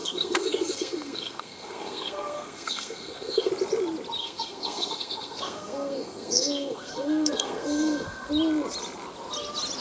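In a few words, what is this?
pigeon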